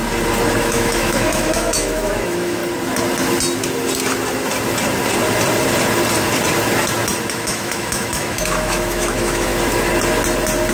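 Flat metal spatula scraping and clanking against an iron karahi (wok) while stirring chicken in sauce, with repeated sharp metallic knocks, thickest near the start and in the second half.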